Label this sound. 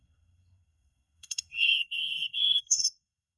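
hill blue flycatcher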